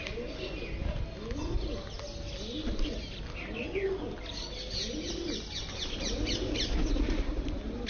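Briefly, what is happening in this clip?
Birds calling.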